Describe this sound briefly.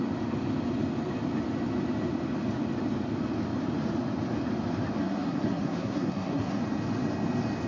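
Asphalt milling machine running steadily: a continuous, loud heavy-engine drone that holds without breaks or changes.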